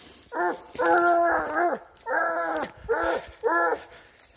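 Young boar-trailing scent hound baying on a wild boar's track: five pitched cries in quick succession, the second the longest at nearly a second, most falling off at the end. This voice is the hound giving tongue on the scent.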